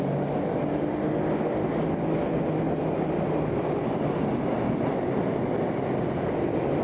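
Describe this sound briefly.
Jet ski engine running steadily under way, mixed with the rush of water and wind noise.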